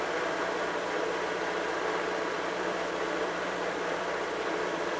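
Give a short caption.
Tractor engine running steadily at road speed, heard on board from close beside its upright exhaust pipe.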